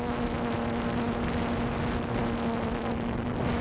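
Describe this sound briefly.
DJI F550 hexacopter's electric motors and propellers humming with a steady pitch, heard close from the drone's own camera over a rush of air.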